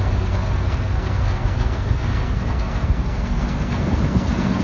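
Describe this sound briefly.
New Holland TX68 combine harvester's diesel engine running steadily at idle, a low, even hum.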